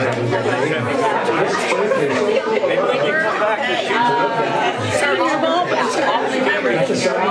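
Many people talking at once in a large room: overlapping conversation and chatter among a congregation, no single voice clear.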